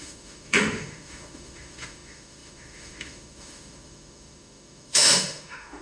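Two sharp clunks from a vertical autoclave as it is switched on and powers up. They come about four seconds apart, the second louder, and each dies away over about half a second.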